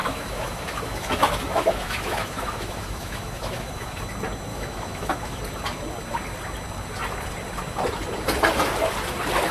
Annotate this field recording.
In the fishing port, Slip block, Waves, Zoom H2n MS+XY